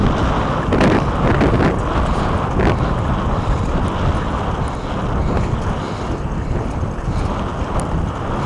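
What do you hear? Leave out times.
Wind buffeting the microphone of a camera carried on a moving bicycle: a loud, steady low rumble with a few short louder gusts.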